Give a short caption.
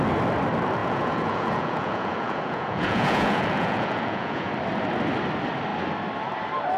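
Building implosion of a concrete-and-steel stadium grandstand: loud demolition blasts and the long rumbling roar of the structure collapsing.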